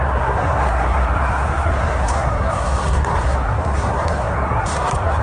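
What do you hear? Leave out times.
Footsteps pushing through dry undergrowth and leaf litter, with many small twig snaps and crackles, over a steady low rumble.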